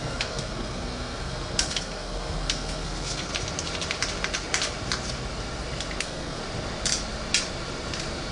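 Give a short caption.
Scattered light clicks and crinkles as chopped pecans are shaken from a foil packet and sprinkled by hand onto cookie dough on baking pans, over a steady fan whir from the preheating countertop convection oven.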